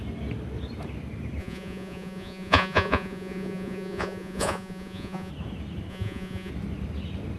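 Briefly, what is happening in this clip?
A screwdriver clicking and tapping against the metal terminal screws and plastic housing of a 3-phase magnetic contactor as it is unscrewed, with tools handled on a wooden bench: a handful of separate sharp clicks over a steady low background hum.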